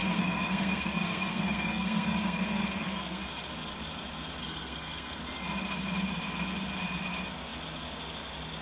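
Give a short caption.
Metal lathe running and turning a metal part with a carbide insert tool.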